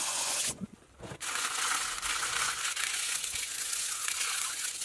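Tap water running into a plastic tub of soapy water for about a second, then, after a short break, a plastic scrub brush rubbing small parts in the suds with a dense, scratchy rasp.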